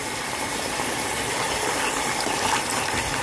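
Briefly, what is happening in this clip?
Chopped aromatics sizzling in hot oil in a small pot.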